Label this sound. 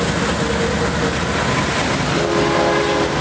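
freight train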